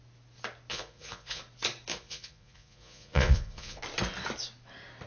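A small deck of round oracle cards being shuffled by hand: a run of quick card clicks and slaps, one louder knock about three seconds in, then more shuffling.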